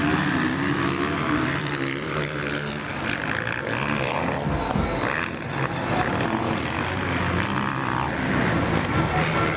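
Several motocross bike engines revving hard, their pitch rising and falling as the bikes accelerate and shift through the dirt track.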